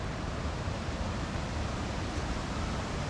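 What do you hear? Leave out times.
A rain-swollen stream rushing steadily, a constant loud roar of fast-flowing water with no breaks.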